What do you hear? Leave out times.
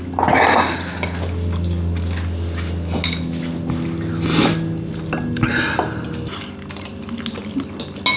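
Metal forks and spoons clinking and scraping against a glass bowl and a ceramic bowl as noodles are stirred and eaten, in irregular clinks.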